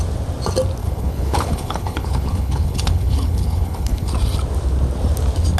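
Wood campfire of stacked kindling sticks burning, with scattered sharp crackles and pops over a steady low rumble; the loudest pops come just under a second in and near the end.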